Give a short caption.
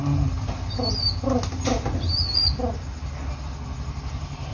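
Baby pigeon begging while being hand-fed.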